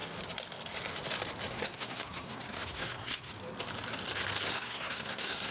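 Plastic packaging crinkling and rustling as it is handled: the bag of a new engine-casing gasket.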